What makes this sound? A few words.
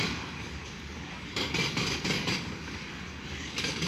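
freight train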